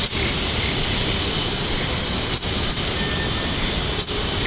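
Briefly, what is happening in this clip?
Forest ambience in the rain: a steady hiss of rainfall under a constant high-pitched insect drone.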